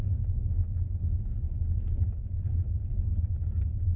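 Steady low rumble of engine and road noise, heard from on board a moving vehicle.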